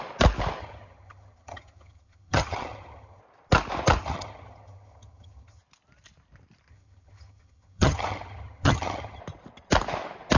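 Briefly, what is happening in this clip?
Handgun shots fired in quick pairs at targets during a timed pistol stage, about eleven shots in all, each with a short echo.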